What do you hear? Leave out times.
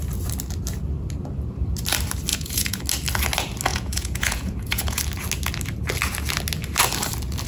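Clear plastic packaging bags crinkling and rustling as they are handled, on and off.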